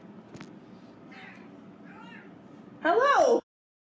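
A domestic cat gives one loud meow about three seconds in, rising and then falling in pitch, which its owner takes for the cat saying "hello". The meow stops suddenly.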